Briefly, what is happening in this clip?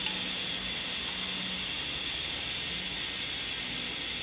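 Steady hiss from a cooker running to heat the hot water bath canner, with a faint low hum that comes and goes.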